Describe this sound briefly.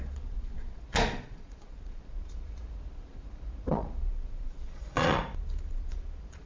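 Small metal parts of a toy car being taken apart by hand: scattered clicks and knocks of sheet-metal pieces and axle parts.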